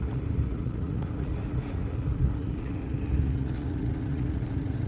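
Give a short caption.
A vehicle engine idling steadily, a constant low hum over a rumble, with scattered light clicks over it.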